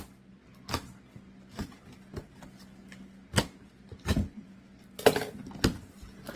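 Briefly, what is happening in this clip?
Scissors slicing and scraping along packing tape on a cardboard box, with short stretches of scraping and irregular sharp taps and knocks as the box is handled and its flaps opened.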